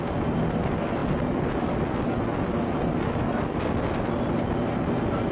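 Motorboat running at speed: a steady rush of wind on the microphone and spray from the wake, over a low, even engine drone.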